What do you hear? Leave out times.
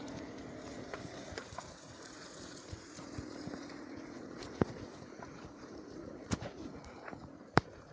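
Bicycle ridden over a rough, wet dirt road: the frame and handlebars rattle, with sharp knocks over the bumps.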